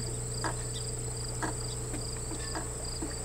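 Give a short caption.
Insects singing.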